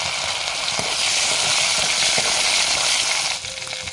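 Chillies and spices frying in hot mustard oil in a wok: a steady sizzle that swells loud about a second in and eases back near the end, with a short knock at the very start.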